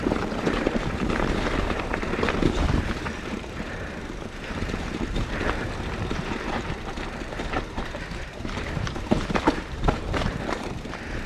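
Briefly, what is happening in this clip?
Scott Spark 950 full-suspension mountain bike rolling down a rocky dirt trail: its knobby Maxxis Dissector tyres running over dirt and loose rock, with the bike rattling and knocking over the bumps.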